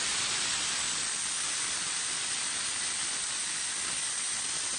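Compressed air blasting with a loud, steady hiss and a thin high whine over it, from the CNC machine's spindle during an automatic tool change. It cuts off abruptly near the end.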